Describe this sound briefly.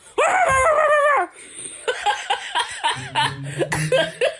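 A person laughing hard in quick repeated bursts, in two long runs of laughter.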